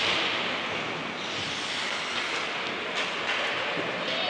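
Ice hockey play in a rink: a steady hiss of skates on the ice, broken by several sharp knocks of stick, puck and boards, the loudest right at the start with a short ring after it.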